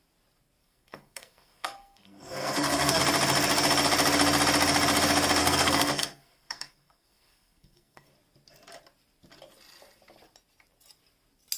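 Singer 416 electric sewing machine stitching: the motor comes up to speed within half a second, runs steadily for about four seconds, then stops abruptly. Light clicks and handling noises before and after the run.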